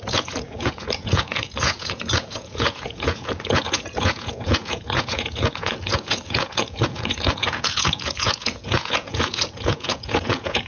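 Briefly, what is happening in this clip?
Close-miked chewing and crunching of grilled mullet stomach and grilled vegetables: wet, crunchy bites and chews, repeating irregularly and quickly.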